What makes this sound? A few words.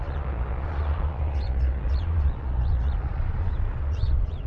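airplane engine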